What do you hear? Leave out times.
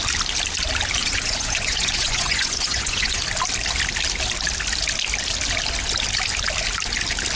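Small forest stream flowing, a steady babbling trickle with fine splashy detail.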